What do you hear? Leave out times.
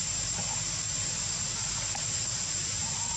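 Steady, high-pitched insect drone over a low rumble of outdoor background noise.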